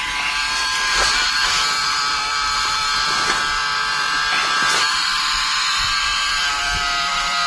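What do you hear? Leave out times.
Small electric blower spinning up and running with a steady high whine, blowing the smoke of a burning anti-varroa fumigation tablet into a beehive.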